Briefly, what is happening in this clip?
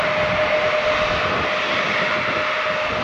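Airliner engines running with a steady whine, while strong wind buffets the microphone in irregular low gusts.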